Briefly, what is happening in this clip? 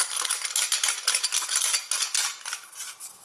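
Metal parts of a kitchen sink basket strainer clinking and scraping in the hands as a brass tailpiece is fitted to its underside.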